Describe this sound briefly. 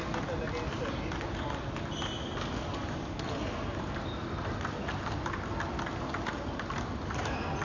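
Table tennis ball knocked back and forth in a rally: a run of sharp light clicks as the plastic ball strikes the bats and the table, over a steady murmur of voices.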